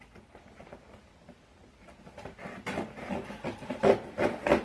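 A cardboard package being handled and opened by hand: irregular scraping and rubbing of cardboard. It is faint for the first two seconds, then grows busier.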